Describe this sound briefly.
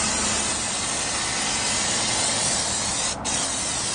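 Aerosol spray can hissing steadily as a coating is sprayed on in passes.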